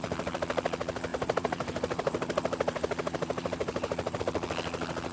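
Helicopter rotor chopping in a rapid, regular beat, with a steady engine hum underneath.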